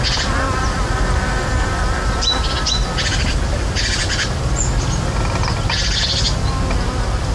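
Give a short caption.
Outdoor summer ambience dominated by insects.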